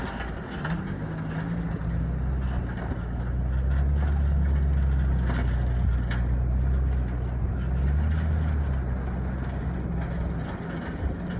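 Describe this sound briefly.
Truck engine running under load off-road, its pitch stepping up and down as it drives, over the rush of wind and tyres on sand, with a few scattered sharp clanks.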